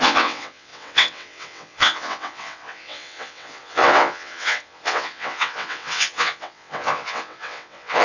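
Hard black plastic torque-wrench case being handled and opened on a tile floor: clattering, knocks and several sharp clicks, with rustling of its cardboard box and paper manual.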